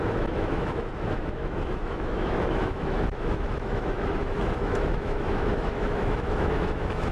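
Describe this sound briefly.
Wind rushing over the microphone on an e-bike accelerating at speed, with a faint steady whine from the Bafang BBS02 mid-drive motor pulling at maximum assist, creeping slightly up in pitch.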